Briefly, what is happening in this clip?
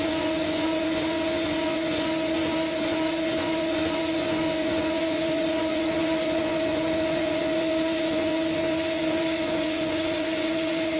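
CNC milling machine spindle cutting metal with a small coated end mill: a steady whine over a hiss.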